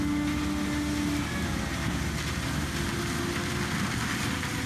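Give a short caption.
An ASV tracked skid steer runs under load while its Gyro-Trac 500 HF forestry mulching head grinds through brush and palm. The sound is a steady, dense shredding noise over the engine's drone, with its pitch rising and falling as the load changes.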